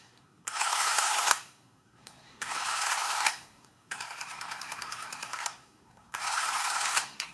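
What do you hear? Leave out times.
Braun Nizo 148 XL Super 8 film camera's motor running.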